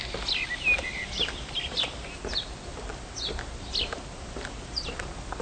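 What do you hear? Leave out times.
Small birds chirping.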